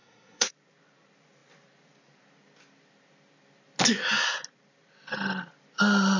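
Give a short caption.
A man laughing hard.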